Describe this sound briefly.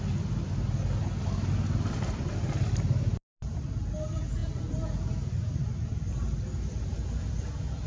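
Outdoor background of a steady low traffic rumble with faint, indistinct voices.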